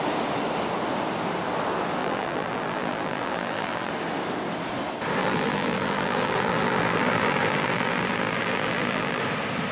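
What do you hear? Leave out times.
Atlantic surf breaking on a sandy beach.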